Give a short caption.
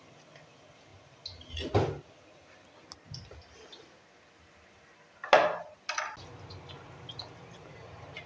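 A perforated spoon knocking against a metal frying pot.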